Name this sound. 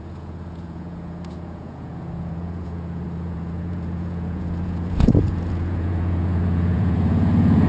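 vehicle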